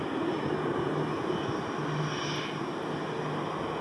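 Jet engines of a Boeing 787-9 airliner rolling out on the runway after touchdown, a steady rushing jet noise as the aircraft brakes and slows.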